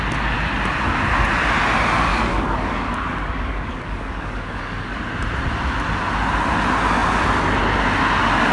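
Road traffic: cars passing one after another, their tyre and engine noise swelling and fading, over a steady low rumble.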